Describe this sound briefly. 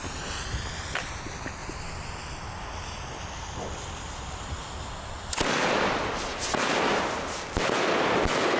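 A 19-shot, 30 mm Pyro Specials 'The Gambler' firework battery firing.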